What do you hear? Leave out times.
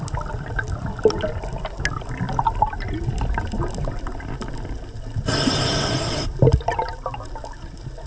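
Underwater sound of a scuba diver breathing through a regulator.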